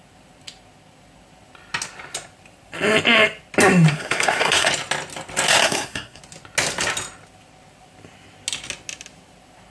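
Irregular clatter of plastic pry tools and screwdrivers being picked up, dropped and shuffled on a workbench, with a few more sharp clicks afterwards.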